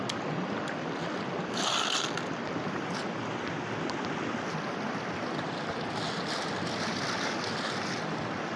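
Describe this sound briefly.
Shallow rocky stream running steadily, with sharp clicks of a knife striking a stone as the tails are chopped off river snails.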